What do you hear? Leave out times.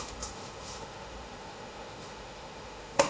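Light clicks and taps on a kitchen work surface as dough is cut into portions.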